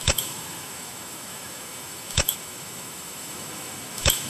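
Computer mouse button clicked three times, about two seconds apart. Each is a sharp click followed at once by a fainter one.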